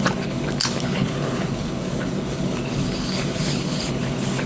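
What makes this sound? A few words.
food wrapper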